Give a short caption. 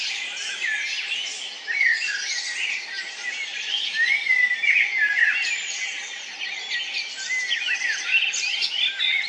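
Many small songbirds chirping and singing at once, their short calls and trills overlapping without a break, with a faint steady hum beneath.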